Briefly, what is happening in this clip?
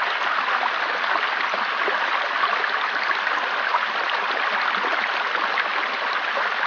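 Small rocky stream running over stones in a shallow spill, a steady rush of water with no change.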